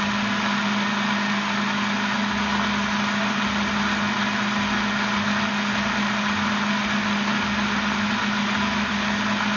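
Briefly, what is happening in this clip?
Electric kitchen blender switching on and running steadily at full speed, grinding large red chilies and tomatoes into a thick paste: a loud, even motor hum over the churning of the jar.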